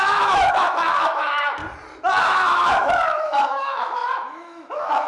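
Actors' voices in three loud, high-pitched shouted outbursts, screaming cries rather than spoken lines, about two seconds apart.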